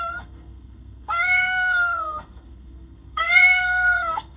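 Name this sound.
cat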